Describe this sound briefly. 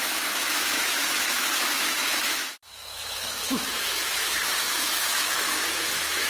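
Fountain jets spraying and splashing back into a round tank of water: a steady rush of falling water.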